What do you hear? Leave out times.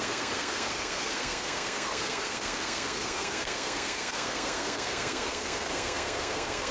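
Water discharged from the side outlets of Tsujunkyo Bridge, a stone arch aqueduct, falling in a heavy cascade onto the rocks and river below.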